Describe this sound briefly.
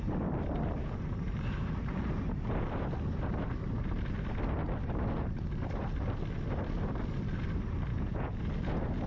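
Mountain bike rolling down a dirt and gravel trail.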